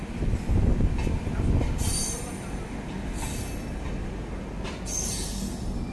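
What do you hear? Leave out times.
Indian Railways LHB passenger coaches rolling slowly past on the next track as the express arrives: a steady low rumble of wheels on rail, broken several times by short, high wheel squeals.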